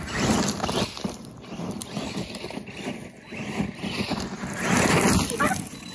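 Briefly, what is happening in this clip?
Arrma Senton 3S 4x4 BLX RC short course truck racing on a dirt track: its brushless motor whines up and down in pitch as it accelerates and slows, with tyres scrabbling and spraying dirt.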